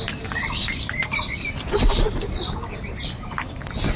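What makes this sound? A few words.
crow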